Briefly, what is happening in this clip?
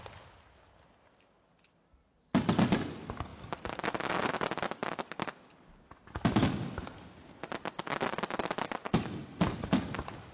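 Aerial fireworks shells bursting in a rapid barrage.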